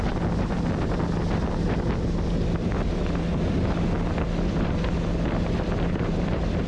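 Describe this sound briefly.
Wind buffeting the microphone and water rushing past the hull of an iKon LX20 bass boat running flat out at about 70 mph, under a steady outboard drone.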